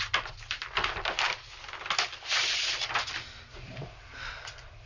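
Sheets of paper rustling and sliding as a stack of manuscript pages is handled and leafed through, with small clicks and taps and two longer rustles in the first three seconds.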